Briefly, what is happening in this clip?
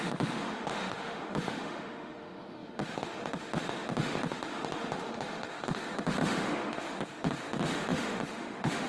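Aerial fireworks show: shells bursting with sharp bangs and fast runs of crackling, coming in clusters with short lulls between them.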